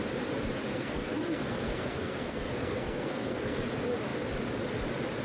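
Waterfall water rushing over rock shelves close by, a loud, steady rush with faint voices under it.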